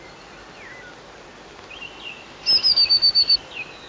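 A small tit of the chickadee family calling from the nest box: a few soft chirps, then, just before the end, a rapid run of about seven loud, high notes lasting under a second.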